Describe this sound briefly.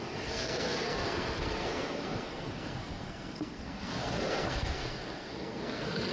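Small sea waves breaking on a sandy shore and washing up around the feet.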